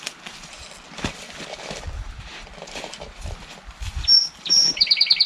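A small songbird singing near the end: two high clear notes, then a fast trill, the loudest sound here. Before it, irregular rustling and crunching from someone walking through brush.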